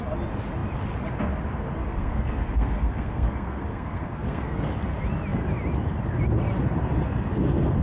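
An insect chirping steadily in a high, even pulse of about three to four chirps a second, over a faint low rumble. In the last two or three seconds a deeper rumble of distant thunder builds up.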